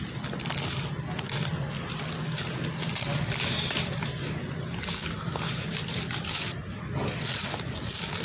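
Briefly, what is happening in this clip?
Dry sand-cement mix crushed and crumbled by hand, gritty crunching and crackling in uneven swells, with grains trickling through the fingers onto a crinkling paper sheet.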